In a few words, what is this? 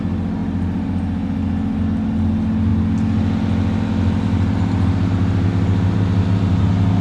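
bus engine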